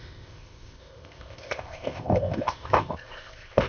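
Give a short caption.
Water trickling from a hose into a balloon, with small handling clicks and rubbery rubbing.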